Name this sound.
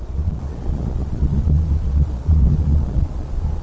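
wind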